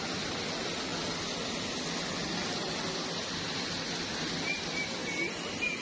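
Water from a small plaza fountain spilling over a stone ledge into its basin: a steady, even rushing splash.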